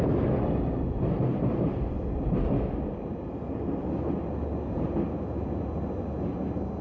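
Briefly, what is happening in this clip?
A DD51 diesel-hydraulic locomotive hauling a freight train past.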